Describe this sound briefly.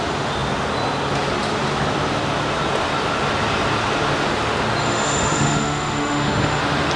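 Steady rumble of electric commuter trains running.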